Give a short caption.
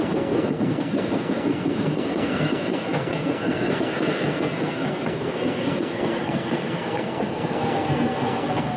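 Electric train passing over a level crossing.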